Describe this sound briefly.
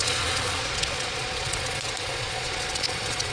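Wood fire burning in a steam launch's boiler firebox: a steady low rushing draught with scattered crackles and pops.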